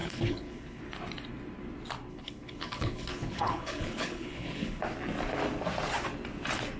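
Cloth tote bag being handled and opened, giving irregular fabric rustles and light clicks and knocks as the shopping inside shifts, with one sharper click about three and a half seconds in.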